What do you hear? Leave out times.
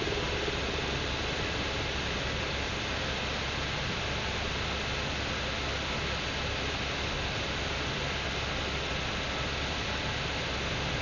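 Helicopter cabin noise in level flight: a steady rush of engine and rotor noise with a low drone underneath, heard from inside the cabin.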